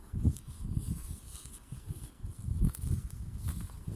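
Footsteps in flip-flops on the dirt and gravel bank of a ditch, with irregular low rumbles on the microphone and a few sharp clicks near the end.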